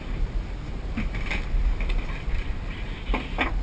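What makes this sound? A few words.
handling noise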